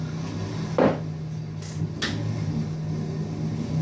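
A sharp knock about a second in, then a fainter one about a second later, over a steady low hum.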